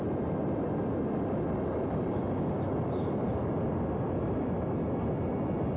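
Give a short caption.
Electric RC airplane in flight: a thin motor-and-propeller whine that drifts slowly in pitch, under a steady rushing noise.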